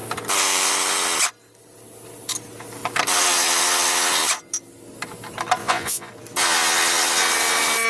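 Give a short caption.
Handheld power driver turning the spindle mounting bolts out of a steel mower deck in several short bursts, each winding up and stopping.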